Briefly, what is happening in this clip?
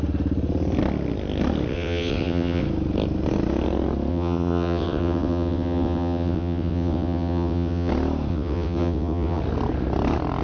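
Single-cylinder four-stroke sport quad engine under hard throttle, its pitch climbing through the gears and falling off again and again, with stretches of steadier running.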